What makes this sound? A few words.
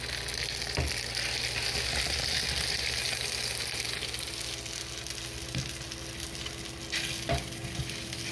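frying pan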